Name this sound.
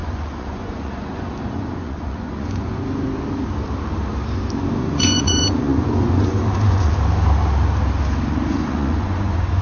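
traffic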